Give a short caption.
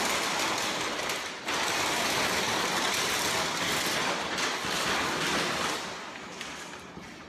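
A large sheet of Proflex flooring underlayment membrane being unrolled, flipped and laid on a concrete floor.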